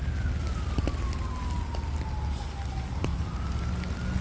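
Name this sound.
siren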